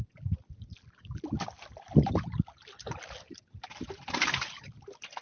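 Water sloshing and splashing against a small wooden fishing boat, in two short bursts, with scattered low knocks of handling on board.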